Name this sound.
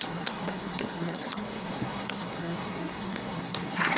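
fountain pen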